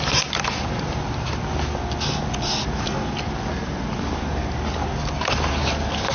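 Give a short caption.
Steady low hum of a large workshop, with scattered sharp clicks and taps.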